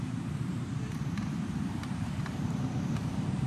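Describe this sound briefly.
Steady low outdoor rumble like distant road traffic.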